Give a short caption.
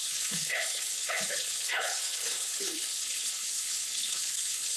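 Thin-sliced pork belly and minari sizzling in a hot pan, a steady frying hiss.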